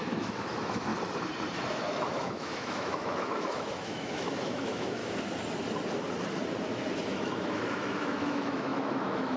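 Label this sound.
train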